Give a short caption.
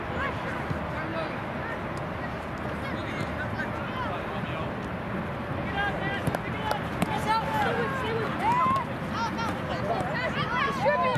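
Voices of players and spectators at a youth soccer game, short shouted calls too distant to make out, over a steady outdoor background noise.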